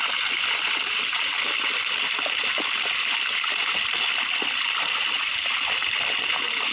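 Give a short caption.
Water draining down a channel cut in a mud bank and pouring into a woven bamboo basket fish trap set in a pit, a steady splashing trickle.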